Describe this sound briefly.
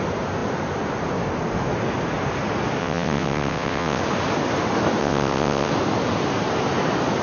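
Sea surf breaking and washing up on a sandy beach: a steady rushing noise that swells and eases only slowly.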